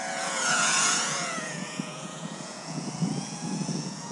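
FPV quadcopter's motors and propellers whining as it flies past, loudest about a second in and fading over the next second, the pitch of the whine shifting as it goes by.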